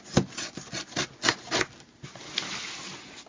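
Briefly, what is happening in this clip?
Benchmade Mini Griptilian folding knife slitting the packing tape along a cardboard box's seam: two stretches of scratchy slicing with scattered sharp clicks and knocks as the box is handled.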